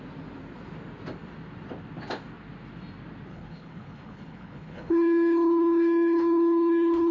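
Tram running quietly along the rails with a few light clicks, then, about four and a half seconds in, its warning horn sounds one long, steady, loud note.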